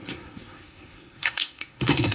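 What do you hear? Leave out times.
Light handling clicks and taps of a pen and a disc-bound planner being moved on a table.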